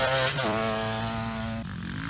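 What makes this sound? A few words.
motorcycle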